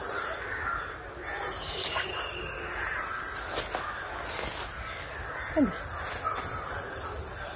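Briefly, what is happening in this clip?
Crows cawing faintly, off and on.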